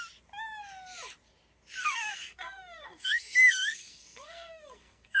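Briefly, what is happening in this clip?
A cat meowing again and again: about ten short meows, most falling in pitch, a few higher and wavering.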